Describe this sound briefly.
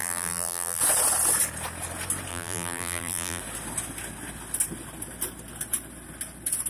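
Tractor engine running as its mounted reaper cuts through dry rice stalks.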